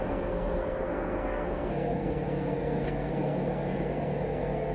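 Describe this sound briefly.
Case Minotaur DL550 compact dozer loader's diesel engine running steadily under load while the machine climbs onto a trailer deck.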